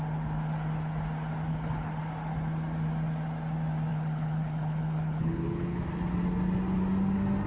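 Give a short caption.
McLaren 675LT Spider's twin-turbo V8 sports-car engine.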